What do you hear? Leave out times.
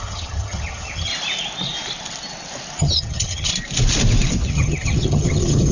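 Small birds chirping, with many short quick sweeping notes.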